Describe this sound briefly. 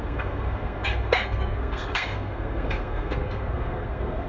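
Steady low rumble of workshop machinery.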